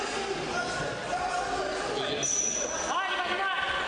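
Several voices talking and calling out, echoing in a large sports hall, over repeated dull thuds, with a brief high tone about halfway through.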